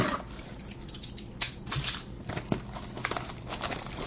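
Scissors cutting the plastic shrink wrap on a sealed box of trading cards, with crinkling wrap and scattered sharp clicks and snips. A scratchy burst comes right at the start.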